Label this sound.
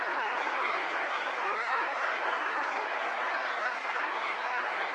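applause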